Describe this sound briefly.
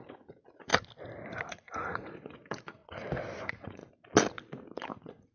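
A person chewing and biting into pork-trotter pickle and rice, eaten by hand, with irregular sharp crunches among wet mouth sounds.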